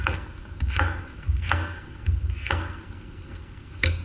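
Chef's knife chopping garlic cloves on a bamboo cutting board: a slow run of sharp, separate knocks of the blade on the wood, roughly one every second or less, with a lull near the end.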